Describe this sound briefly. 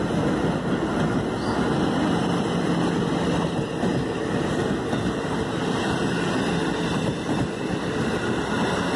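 NJ Transit bilevel passenger coaches rolling past along the platform: a steady rumble of wheels on rail.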